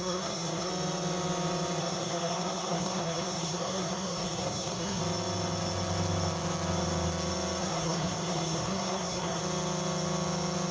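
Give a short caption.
DJI Phantom 3 Standard quadcopter's motors and propellers whining steadily in flight.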